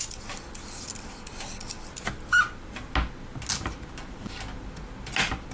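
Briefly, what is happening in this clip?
Kitchen knife chopping vegetables on a wooden cutting board.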